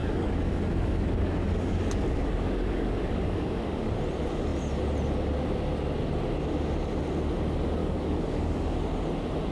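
Steady low motor hum, with a faint click about two seconds in.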